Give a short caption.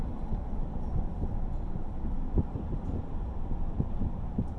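A car on the move: a steady low rumble of road and engine noise, broken by frequent small knocks and rattles.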